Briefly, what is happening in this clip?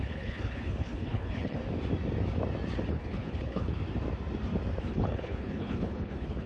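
Passenger coaches rolling past on the rails: a steady rumble of wheels on track with irregular clicks and knocks as the wheels run over rail joints.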